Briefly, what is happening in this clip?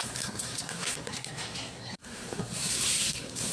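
Crinkling and rustling handling noises.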